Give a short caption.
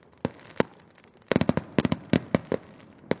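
Aerial fireworks bursting.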